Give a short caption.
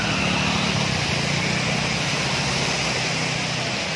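Motorcycles and a scooter riding through floodwater flowing over a road: small engines running and water splashing and hissing off their wheels.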